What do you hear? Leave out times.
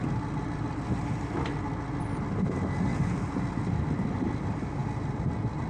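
Large articulated wheel loader's diesel engine running steadily as the machine pushes slabs of broken river ice with its bucket.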